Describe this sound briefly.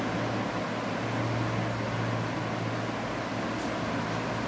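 Steady low hum over a constant rushing noise, with no distinct events.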